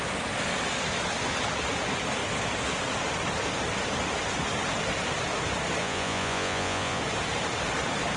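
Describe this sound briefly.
Small mountain stream rushing and splashing over boulders and little cascades: a steady rush of water.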